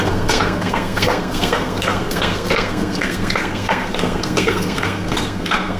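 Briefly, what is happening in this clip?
Pit bull-type dog lapping milk from a plastic basin.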